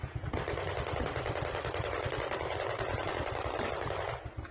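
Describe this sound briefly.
Automatic gunfire in rapid bursts of many shots.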